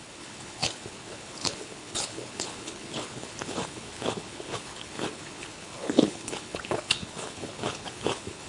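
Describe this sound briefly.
Close-miked mouth sounds of a person eating boat noodles with chicken feet: irregular wet chewing smacks and clicks.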